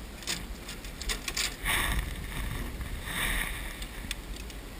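Water swishing against a small boat in two soft swells, about two seconds and three and a half seconds in, with scattered light ticks and knocks over a low rumble.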